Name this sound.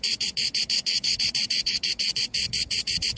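cicada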